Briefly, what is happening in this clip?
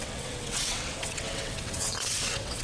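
Plastic bags crinkling and rustling as a cat brushes and pushes against them, in several short bursts.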